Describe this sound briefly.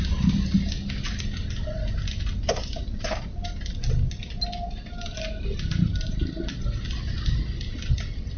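Light rain: raindrops ticking and pattering irregularly on a hard surface, over a low rumble.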